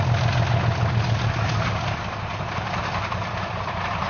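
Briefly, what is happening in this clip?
Class 37 diesel locomotive 37906 hauling coaches past under power: its engine is loud.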